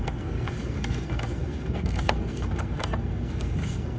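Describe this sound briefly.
Irregular light clicks and taps of screws and plastic dashboard parts being handled and fastened, over a steady low hum.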